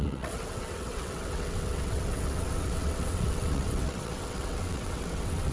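Rice combine harvester engine running steadily under load, with a rushing hiss of rice grain pouring from the unloading auger spout into a sack, which comes in about half a second in and then holds steady.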